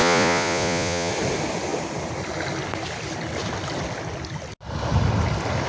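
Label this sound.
sea waves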